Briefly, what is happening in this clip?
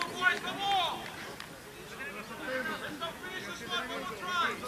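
Voices of several people talking at a distance, overlapping, no words clear.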